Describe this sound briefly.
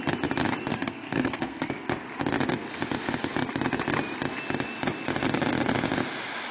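Aerial fireworks display.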